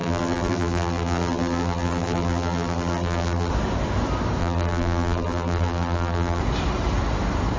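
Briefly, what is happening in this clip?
A five-screw, 2000 mm stretch film extrusion line running at high speed, making a steady, loud machine noise with a few faint steady tones, from its motors and the film winder.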